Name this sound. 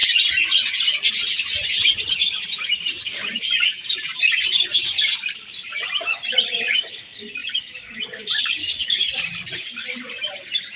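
budgerigar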